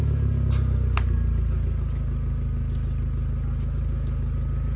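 Dacia Logan's swapped-in 1.8 20-valve four-cylinder, heard through an aftermarket Turboworks exhaust, dropping back from a rev and then idling steadily. A couple of sharp clicks come about half a second in.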